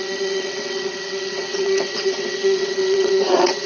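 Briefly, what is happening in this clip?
Hollow-chisel mortiser running with a steady hum.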